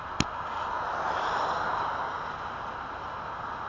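A single sharp click about half a second in, then a steady rushing noise that swells over the next second and holds.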